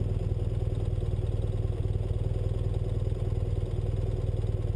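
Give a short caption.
1984 BMW R100RS air-cooled flat-twin (Airhead boxer) engine idling steadily while the motorcycle stands still.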